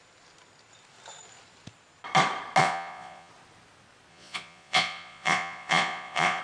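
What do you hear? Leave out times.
Sharp blows on the wooden poles of a treehouse platform: two strikes.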